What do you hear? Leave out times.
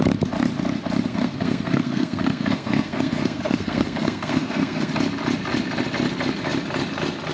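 Kawasaki GPZ400 four-cylinder engine running steadily through a new RPM Racing Project Murashima 4-2-1 exhaust system.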